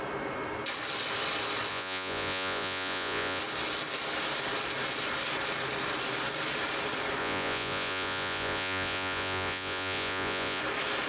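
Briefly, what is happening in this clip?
Flux-core wire welder (Titanium Flux 125) running a weld bead on 16-gauge steel.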